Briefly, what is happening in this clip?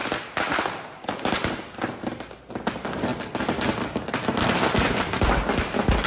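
A string of firecrackers going off in rapid, irregular bangs and crackles.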